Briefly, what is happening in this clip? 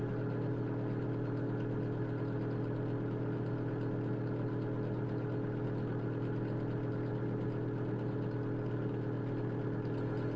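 Metal lathe running with a four-jaw chuck spinning a square bar, a steady hum from the motor and gearing.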